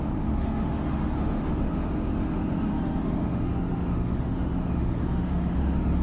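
Guimbal Cabri G2 helicopter's four-cylinder Lycoming piston engine and rotors running steadily, heard inside the cockpit as a low, even drone while the helicopter lifts into a hover to taxi.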